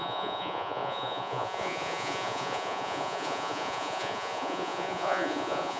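1/32-scale slot cars running on a multi-lane track, their small electric motors giving a steady whir that swells about one and a half seconds in. Voices in the background.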